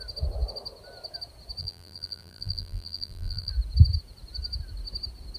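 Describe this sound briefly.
A cricket chirping in a steady, even rhythm.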